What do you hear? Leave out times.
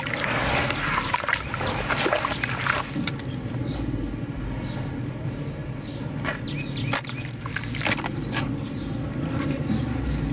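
Hands sloshing and squishing wet gritty sand in a shallow pool of water in a tub, with splashing and grainy scraping.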